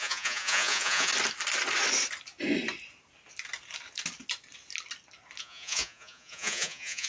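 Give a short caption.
Snacks being handled and eaten.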